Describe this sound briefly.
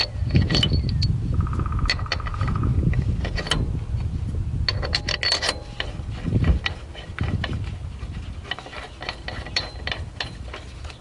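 Head bolts and small steel parts handled on a bare Kubota diesel cylinder head.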